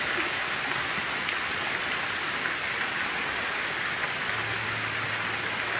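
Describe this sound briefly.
Steady rush of water from a tall three-tier waterfall, about 45 m high, spilling down rock ledges into a pool.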